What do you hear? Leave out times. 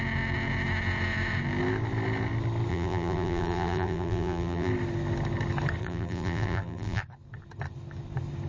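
Bass boat's outboard motor running under way.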